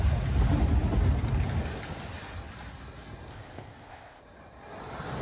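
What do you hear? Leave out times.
Freight cars rolling past.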